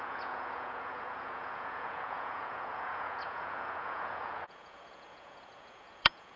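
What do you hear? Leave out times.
Outdoor trail-camera ambience with insects chirping faintly at night.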